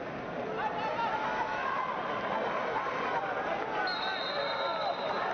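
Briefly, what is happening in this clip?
Referee's whistle blows briefly.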